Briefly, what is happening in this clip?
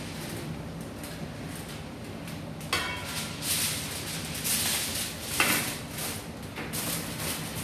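Aluminium foil crinkling and rustling as it is folded and pressed around the rim of a large steel cooking pot.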